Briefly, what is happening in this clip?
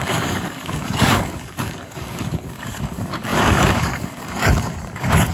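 Plastic tarp rustling and crinkling as it is folded and pulled over a bundle, with several sharp crackles when it is snapped taut.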